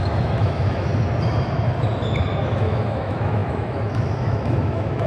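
Basketball bouncing on a hardwood gym floor against a steady din of the gym.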